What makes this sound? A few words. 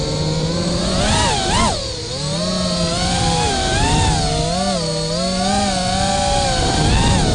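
drone motor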